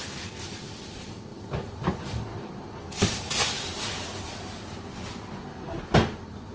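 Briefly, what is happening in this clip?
Kitchen clatter: several separate knocks and clunks of cupboard, lid or utensils.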